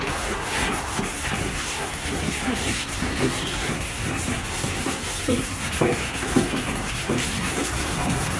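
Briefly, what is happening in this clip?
400-grit sandpaper wrapped on a soft sanding block, rubbed by hand over a primed engine cover panel in steady back-and-forth strokes: wet sanding the primer smooth before paint.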